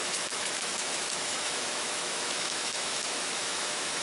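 Scattered faint ticks and rustles of a stiff scruffy brush dabbing acrylic paint onto a glass wine glass, over low room hiss.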